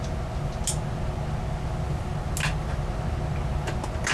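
Three short, sharp clicks of small hard objects being handled, about a second and a half to two seconds apart, the last the loudest, over a steady low hum.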